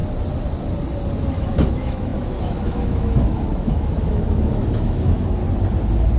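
Hong Kong Peak Tram fifth-generation car, a cable-hauled funicular, running past on its rails: a low rumble that grows toward the end, a couple of sharp wheel clicks, and a thin whine falling slowly in pitch.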